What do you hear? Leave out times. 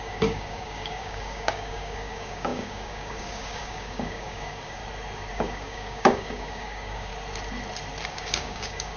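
Wooden spatula knocking and scraping in a non-stick frying pan while chicken wings simmer in water, over a faint steady hiss of simmering.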